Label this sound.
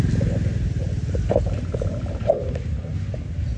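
vehicle engine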